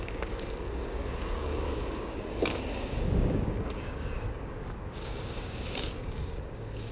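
A baby stroller loaded with bags of rubbish rolling over a paved footpath, its wheels rumbling, with road traffic noise. There is a sharp knock a little under two and a half seconds in, and a steady low hum joins about six and a half seconds in.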